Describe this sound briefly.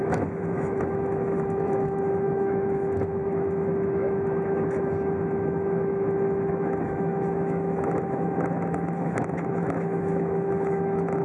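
Cabin noise of an Airbus A320 on its landing rollout with the ground spoilers up.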